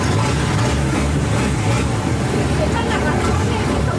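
Engine of a Thai long-tail boat taxi running steadily under way, a continuous low drone.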